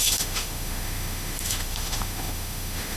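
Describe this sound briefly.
Light metallic clicks and scrapes of a small screwdriver backing out the bayonet-mount screws of a Nikon Nikkor 85mm f/2 lens.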